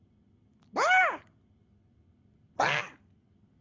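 A man imitating crazy screams with his voice: a short, high-pitched yelp that rises and falls about a second in, then a raspy, hissing screech near the end of the third second.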